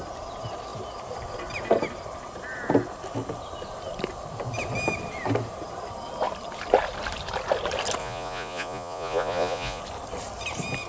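Water lapping and knocking against a narrow wooden boat while a spinning reel is cranked to retrieve a lure, with scattered knocks and a few short high chirps over a steady background hum.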